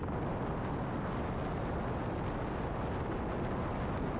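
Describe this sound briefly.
Steady wind rush buffeting an outside-mounted camera's microphone, over the road noise of a vehicle driving along a dirt road.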